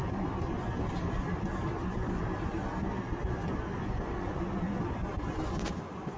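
Car driving, heard inside the cabin: a steady low engine and road rumble. A sharp click comes about five seconds in, and the rumble eases off just after it.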